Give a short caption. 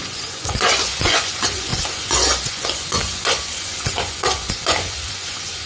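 Chopped onions sizzling in hot oil in a metal kadhai, stirred with a metal spatula that scrapes and clinks against the pan in irregular strokes.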